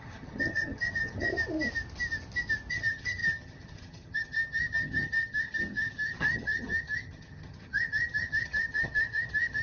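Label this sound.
whistle call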